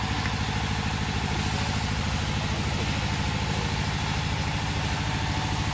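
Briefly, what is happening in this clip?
An engine running steadily at constant speed: a low, evenly pulsing drone that does not change.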